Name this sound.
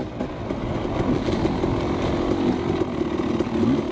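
dirt bike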